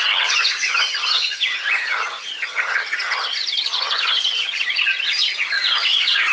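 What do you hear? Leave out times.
Songbirds singing: a busy, unbroken stream of chirps, trills and whistles.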